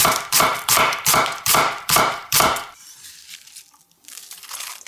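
Chef's knife slicing through an onion onto a wooden cutting board: about seven crisp, evenly paced cuts, a little over two a second, stopping about three seconds in.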